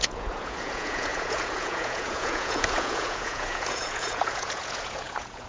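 Small waves breaking and washing over a stony shoreline: a steady wash of surf over pebbles.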